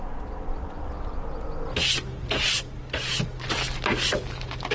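A towel rubbing briskly against skin and clothes, drying off after a shower: a run of short rustling strokes, about two a second, that starts about one and a half seconds in after a low rumble.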